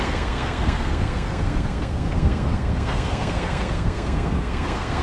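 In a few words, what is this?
wind and waves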